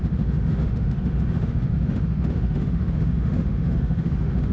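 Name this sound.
go-kart engine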